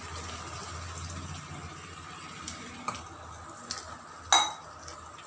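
A spatula stirring thick curry gravy in a kadai, with soft wet sloshing and a few light knocks against the pan. About four and a half seconds in comes one sharper clack, the loudest sound.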